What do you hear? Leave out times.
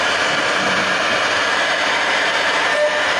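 CNC router spindle running with its bit cutting through a wooden board, giving a loud, steady cutting noise.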